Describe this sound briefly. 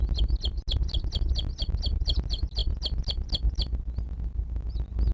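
Booted eagle chick begging while being fed.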